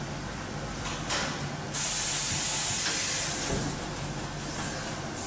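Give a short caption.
Pneumatic press of a high-frequency shower-curtain welding machine cycling, with bursts of compressed-air hiss over a steady machine hum.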